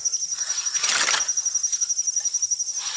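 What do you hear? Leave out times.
Insects trilling steadily in a high, rapidly pulsing tone, like crickets in the grass. Soft rustles of someone moving through grass run under it.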